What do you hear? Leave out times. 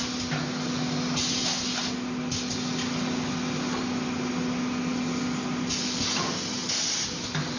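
Pneumatic paper cake mould forming machine cycling.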